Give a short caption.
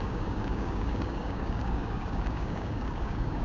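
Street traffic on a wet road: vehicles passing with tyre hiss and engine rumble.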